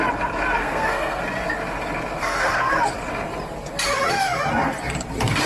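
Tractor with a silage trailer running on a silage clamp, with voices in the background. Near the end comes a sudden loud rush of noise, the loudest moment, as the tractor and trailer topple off the clamp.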